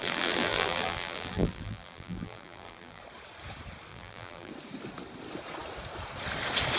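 Small sea waves washing onto a shallow sandy shore, with wind buffeting the microphone; the rush swells about half a second in and again near the end, with a few low thumps in between.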